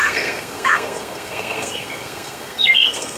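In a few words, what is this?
footsteps, bird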